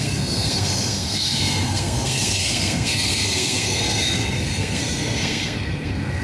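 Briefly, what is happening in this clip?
Double-stack intermodal container cars of a long freight train rolling past with a steady rumble of wheels on rail. A high wheel squeal comes and goes over it.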